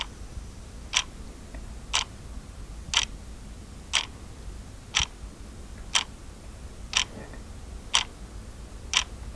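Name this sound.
clock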